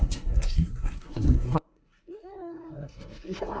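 People's voices, broken by a sudden half-second of silence a little under two seconds in, then resuming.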